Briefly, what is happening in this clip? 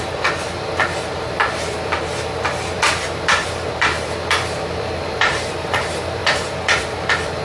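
A marker tapping and rubbing on paper over a wooden tabletop.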